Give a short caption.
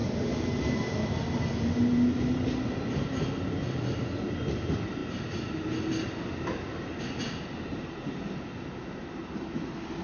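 JR Central 211 series electric train departing from the platform and accelerating away. Its motor and gear whine rises in pitch as it gathers speed, and wheels click over the rail joints as the cars pass.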